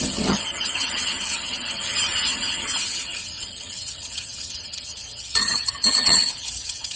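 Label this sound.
sizzling meat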